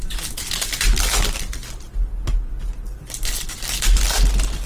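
Foil trading-card pack crinkling and tearing as it is ripped open by hand, in uneven bursts, loudest about a second in and again about four seconds in.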